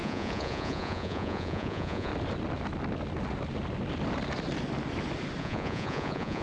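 Loud, steady wind noise buffeting the microphone of a camera on a moving motorcycle, with a low steady drone from the bike's engine and tyres underneath.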